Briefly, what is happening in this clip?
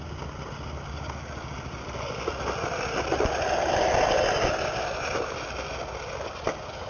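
Razor electric scooter riding over a rough dirt track, its small wheels rattling over the bumps.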